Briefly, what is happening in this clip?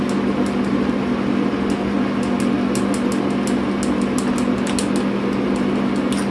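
Sieg C1 mini lathe running steadily, boring out a hole in a solid steel part.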